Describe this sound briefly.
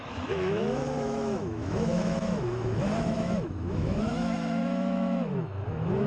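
FPV racing quadcopter's motors and propellers whining.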